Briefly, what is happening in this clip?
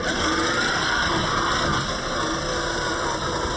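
Traxxas TRX-4 RC crawler's electric motor and geared drivetrain whining as it crawls.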